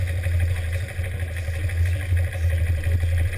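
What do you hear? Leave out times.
Classic motorcycle engines idling steadily, the nearest being a Norton 750 Commando's air-cooled parallel twin.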